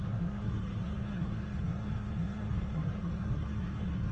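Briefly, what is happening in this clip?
Heavy diesel engines of a tracked excavator and an articulated dump truck running steadily at a constant, even hum while the truck is loaded.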